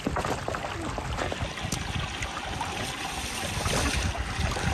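Shallow stream trickling over stones, with a couple of light knocks.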